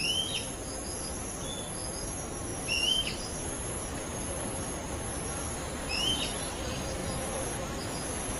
Birds singing, In the woods, Wind
Zoom H2n MS +XY